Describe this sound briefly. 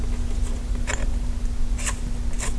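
A handful of light taps and paper handling as a sheet of copper cardstock is tapped against paper to knock loose copper embossing powder off the stamped image.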